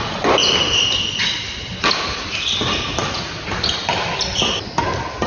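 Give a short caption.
Badminton rally.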